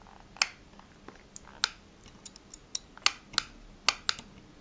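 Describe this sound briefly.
Irregular sharp clicks and light taps, about twenty over the stretch, from a circuit board and its component leads being handled and knocked against the workbench during soldering.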